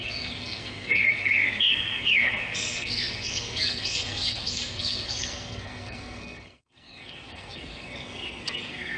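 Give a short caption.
A songbird singing.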